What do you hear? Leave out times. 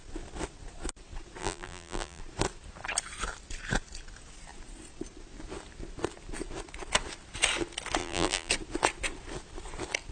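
Close-miked biting and chewing of powdery freezer frost: a dense run of fine, crackling crunches.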